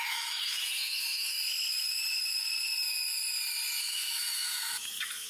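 Mcilpoog home espresso machine's steam wand hissing steadily as it steams and froths soy milk in a pitcher, cutting off about four and a half seconds in, followed by a few light knocks.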